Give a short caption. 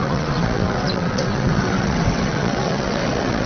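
Steady background noise of street traffic, an even hum with no distinct events.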